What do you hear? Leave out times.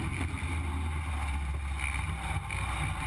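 Sandrail's engine running as it is driven along, a steady low drone.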